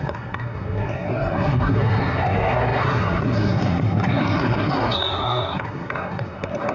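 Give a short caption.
Basketball dribbling and bouncing on a hardwood gym floor under a continuous hubbub of players' and spectators' voices echoing in a large gym. Several short, high-pitched squeaks cut through the noise.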